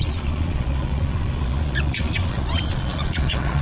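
Young long-tailed macaque giving short, high-pitched squeaks, once just after the start and several more near the middle, with a few sharp clicks among them, over a steady low rumble.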